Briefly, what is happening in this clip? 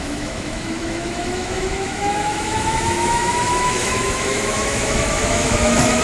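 Seibu 2000-series electric train pulling away and accelerating.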